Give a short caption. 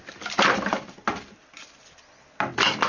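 Pieces of firewood, dry sticks and split logs, knocking and clattering as they are picked up, dropped and stacked to lay a fire in a hearth. There are several separate knocks.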